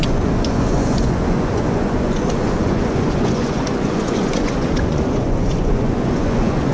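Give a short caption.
Fast river current rushing steadily over rocks, with a few faint ticks and clicks now and then.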